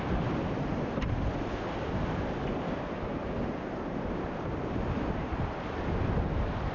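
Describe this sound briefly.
Whitewater rapids rushing close to the microphone of a kayak on the river, a loud, steady churning of water with no let-up.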